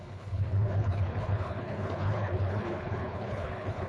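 A loud, fairly steady low rumble with a fainter rushing noise above it.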